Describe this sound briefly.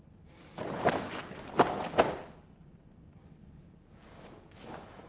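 Karate gis swishing and snapping, with sharp slaps and thuds of blocks and strikes, in four quick flurries separated by short pauses.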